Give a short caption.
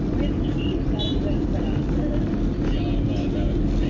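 Steady engine and road rumble inside a Maruti Swift's cabin while driving, with a car radio talking underneath.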